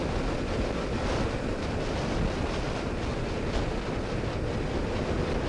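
Motorcycle cruising at a steady speed: heavy wind rush over the microphone, with the engine's steady hum underneath.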